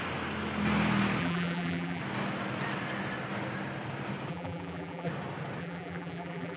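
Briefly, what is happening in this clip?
Road traffic passing on a highway: vehicles, including a motorcycle, go by one after another, each swelling and fading, some with a low engine hum.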